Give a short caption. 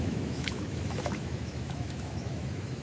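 Water sloshing and dripping as a man wading in a swamp pond hauls up a set fishing net and lifts it clear of the water.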